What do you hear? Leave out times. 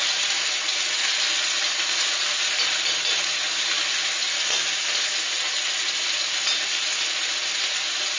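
Chopped onions and tomatoes sizzling steadily in hot oil in a kadhai.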